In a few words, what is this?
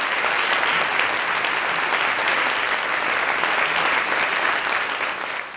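audience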